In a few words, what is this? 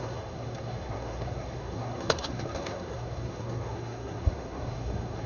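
ambience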